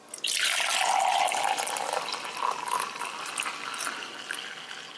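Hot coffee poured from a glass pour-over carafe into a ceramic mug, a liquid stream filling the mug. It starts about half a second in, is loudest for the first couple of seconds, then trails off as the pour tapers.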